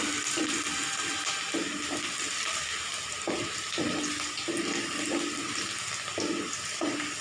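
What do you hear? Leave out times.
Chopped green chillies and ginger sizzling in hot oil in a kadhai, stirred with a wooden spatula that scrapes the pan in short strokes.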